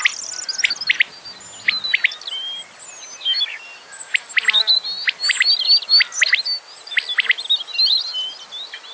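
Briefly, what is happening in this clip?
Small birds chirping and calling.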